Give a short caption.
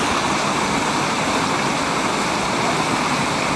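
Small waterfall pouring over granite boulders into a rock pool: a steady, loud rush of falling water.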